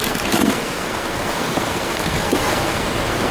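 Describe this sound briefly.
A steady rushing noise with scattered sharp clicks and knocks of mussel shells being handled in a plastic cooler.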